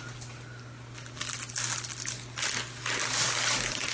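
MRE plastic packaging crinkling as it is handled, starting about one and a half seconds in and getting denser and louder in the second half.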